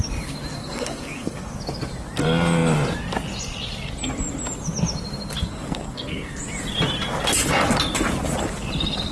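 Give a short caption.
Small birds chirping and whistling throughout.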